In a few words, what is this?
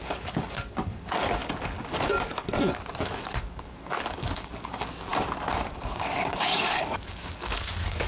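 tongs and cling wrap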